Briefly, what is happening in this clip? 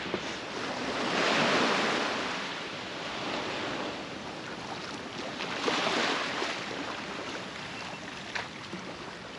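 Sea surf breaking and washing up a beach.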